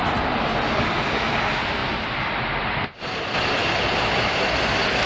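City bus driving past close by: steady engine and tyre noise. The sound breaks off briefly about three seconds in, then another city bus is heard running as it pulls away.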